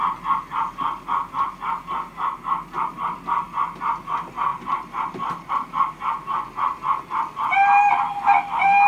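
Model railway sound system playing a level-crossing warning tone that pulses steadily about three times a second. Near the end, a sound-fitted model steam locomotive gives two short whistle blasts as the train reaches the crossing.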